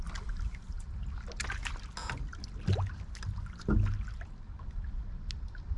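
Water lapping against a fishing boat's hull with steady wind rumble, broken by thin clicks and two louder knocks about three and four seconds in.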